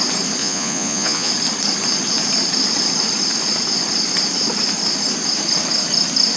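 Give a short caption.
Night insect chorus.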